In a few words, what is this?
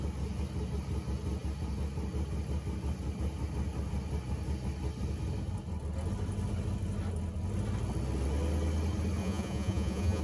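car engine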